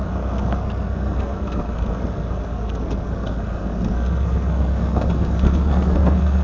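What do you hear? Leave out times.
Engine of a slow-moving road vehicle, heard from on board in town traffic: a steady low hum that swells and eases as it pulls away and slows.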